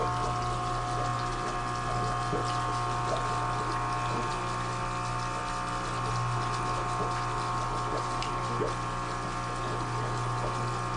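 New Quiet One 9000 aquarium return pump running submerged in the sump: a loud, steady hum with water noise and faint irregular ticks over it. The owner finds it far too noisy for a new pump.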